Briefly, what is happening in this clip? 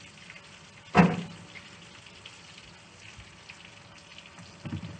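Chicken thighs frying in a pan, a steady light sizzle with small crackles.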